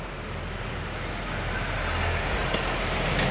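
Low, steady rumbling outdoor noise with no clear tone, swelling a little in the second half.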